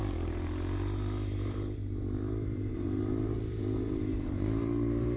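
Low-powered dirt bike's engine running while ridden, the revs swelling about one and a half seconds in and again near the end.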